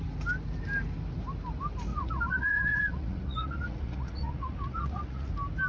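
A person whistling a warbling, wavering tune with a brief held higher note about two and a half seconds in, over a faint low rumble.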